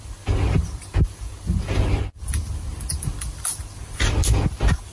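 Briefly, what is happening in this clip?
Irregular sharp plastic clicks and knocks from handling a water filter housing, its ring wrench and cartridge, with low rumbling handling noise between them.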